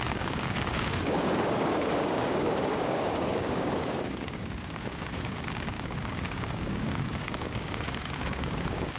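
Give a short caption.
Wind rushing and buffeting over the microphone of a camera descending under a canopy, rising and easing in strength without any engine tone.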